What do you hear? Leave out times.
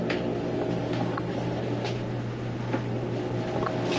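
A steady mechanical hum, with scattered light clicks and knocks.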